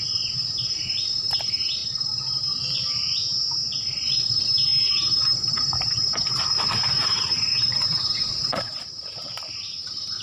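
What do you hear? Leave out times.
Steady shrill drone of a tropical forest insect chorus.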